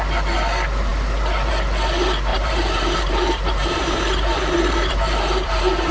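Wood lathe spinning an ash spindle while a hand-held turning tool cuts along it: a steady scraping hiss of the cut over the lathe's running hum.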